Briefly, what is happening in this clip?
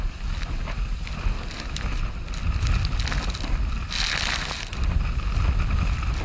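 Storm wind buffeting the microphone over the rush of water along a Class 40 racing sailboat's hull as it sails fast and heeled.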